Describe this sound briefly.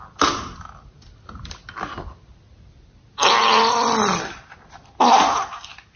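Hands squeak and rub against a slime-coated rubber balloon.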